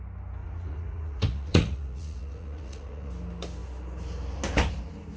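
Clacks of a cabinet door in an RV bathroom being handled and shut: two sharp knocks about one and a half seconds in, a softer tick or two, and another pair of knocks near the end, over a steady low rumble.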